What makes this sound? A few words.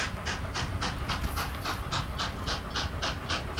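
steam locomotive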